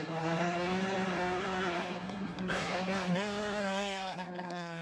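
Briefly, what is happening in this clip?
Fiat Palio rally car engine running hard, its revs rising and falling again and again as it drives a tight stage.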